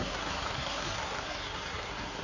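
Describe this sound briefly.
Mercedes Actros 1842 diesel tractor unit idling steadily, a low even engine note.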